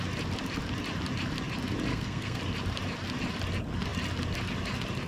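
Steady wind noise on the microphone with a low, steady hum underneath.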